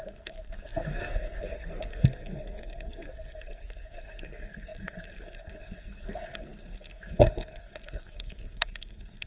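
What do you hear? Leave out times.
Underwater sound picked up by a GoPro Hero4 Silver in its sealed waterproof housing: a steady wash of moving water with scattered sharp knocks.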